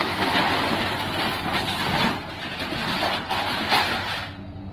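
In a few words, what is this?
scrap grapple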